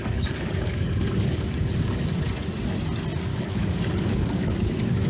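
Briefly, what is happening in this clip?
A steady low mechanical rumble with a faint steady hum above it.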